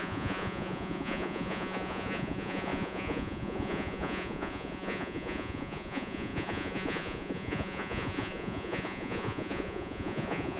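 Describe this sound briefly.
Freight train of boxcars rolling past, steel wheels clicking rapidly over rail joints amid a steady rumble.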